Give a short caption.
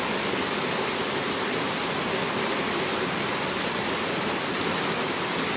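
Rocky mountain stream rushing over boulders and small cascades: a steady, unbroken rush of water.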